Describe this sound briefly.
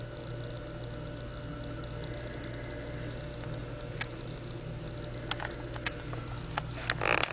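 Steady low background hum.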